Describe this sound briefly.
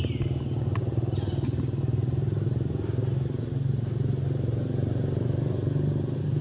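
A motor engine running steadily at idle, a low hum that is the loudest sound throughout.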